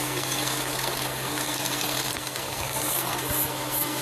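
The small electric motor of an old Mainline OO-gauge N2 tank locomotive model, slightly noisy, humming steadily as it runs slowly, with a single sharp click about halfway through.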